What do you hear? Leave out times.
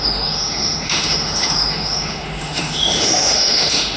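Small songbirds chirping and twittering, many quick overlapping calls, played from a cat-entertainment video through a smart display's speaker.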